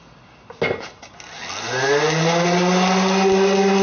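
Electric orbital sander started up: a few clicks about half a second in, then the motor winds up in pitch and settles into a steady whine.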